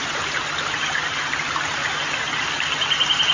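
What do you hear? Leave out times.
Steady rushing noise of running water, like a stream.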